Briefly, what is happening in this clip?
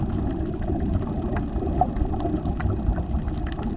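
Underwater sound picked up through a GoPro's waterproof housing on a coral reef: a muffled low rumble with scattered faint clicks and crackles.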